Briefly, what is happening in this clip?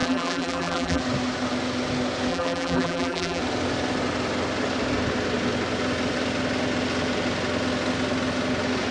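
2023 Chevy Colorado Trail Boss's 2.7-litre turbocharged four-cylinder idling steadily.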